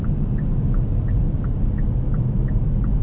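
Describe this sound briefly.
Hyundai Kona N's 2.0-litre turbocharged four-cylinder heard from inside the car.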